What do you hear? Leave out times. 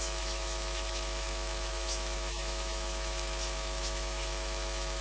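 Steady electrical mains hum with a constant hiss of static, at an even level throughout, with a few faint ticks.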